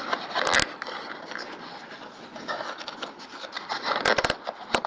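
Hands rubbing and scraping on plastic camera packaging, with a couple of sharp clicks under a second in and a quick run of clicks a little after four seconds.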